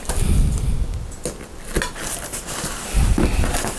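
Blade cutting through clear plastic packing tape on a cardboard box: scattered scrapes and sharp clicks, with a couple of dull bumps as the box is handled.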